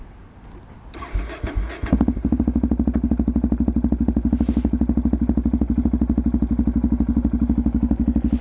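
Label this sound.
motorcycle engine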